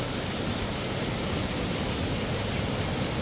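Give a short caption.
Fast-flowing mountain stream rushing over rocks: a steady wash of water noise.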